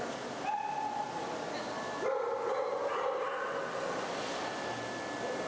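A dog gives a short high call about half a second in, then a longer wavering whine-howl about a second later, over steady background noise in a large hall.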